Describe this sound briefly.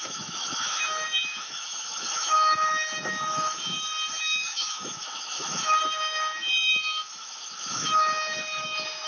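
CNC router spindle carving a relief pattern into a wooden board: a steady rough cutting noise, with a high whine at a fixed pitch that keeps coming and going in short spells as the bit cuts.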